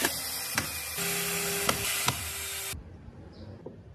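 Cordless drill running as it drives screws into the wooden model truck's chassis, its motor whining with a few sharp clicks. It stops suddenly about three seconds in, leaving only faint handling sounds.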